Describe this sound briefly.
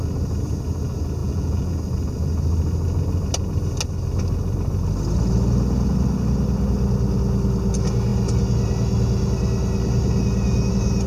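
Lycoming piston engine and pusher propeller of a Velocity XL at low power, heard from inside the cockpit during the landing rollout, with a heavy rumble from the runway.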